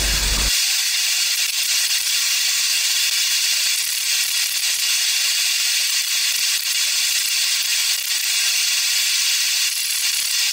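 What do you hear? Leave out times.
A steady faint hiss with faint, irregular ticking through it.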